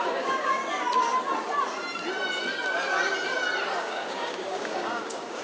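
Chatter of many overlapping voices, people talking at once in the open air with no single voice standing out.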